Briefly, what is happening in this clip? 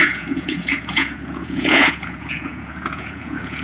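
Excavator-mounted brush mulcher head shredding brush and saplings, in loud, irregular bursts of crackling and scraping over the steady running of the machine.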